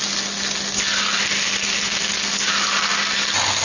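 Pieces of rice dough deep-frying in hot oil in a kadai: a steady sizzle with a few small crackles.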